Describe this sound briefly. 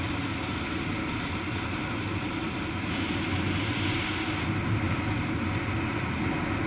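Wind rushing over the camera's microphone while flying under an open parachute canopy.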